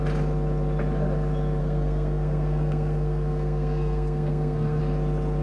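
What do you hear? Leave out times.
Steady electrical mains hum with a stack of tones, with a few faint light clicks from metal tongs handling food in plastic tubs.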